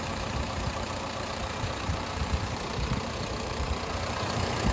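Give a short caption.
Caterpillar 320 excavator's diesel engine idling steadily.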